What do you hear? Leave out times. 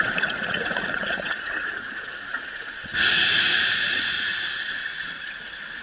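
Scuba diver breathing through a regulator underwater: a hissing inhale.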